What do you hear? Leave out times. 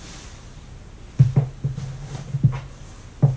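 Stiletto heel of a black leather over-the-knee boot knocking on the floor several times as the boot is pulled on and set down.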